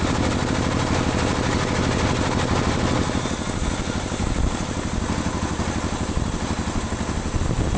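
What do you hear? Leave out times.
Sawmill band saw running and ripping dry teak offcuts into 2 cm boards.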